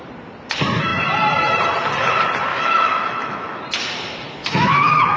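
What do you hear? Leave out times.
Women kendo fencers' kiai.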